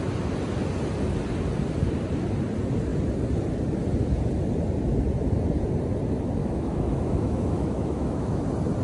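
Ocean surf breaking on the beach: a steady, low wash of waves, with wind buffeting the microphone.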